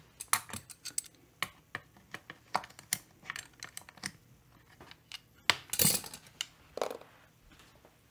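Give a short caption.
Small chainsaw parts and tools handled on a workbench: scattered clicks and taps, with stretches of plastic parts-bag crinkling.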